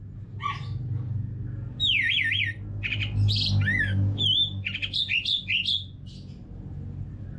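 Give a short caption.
Orange-headed thrush singing.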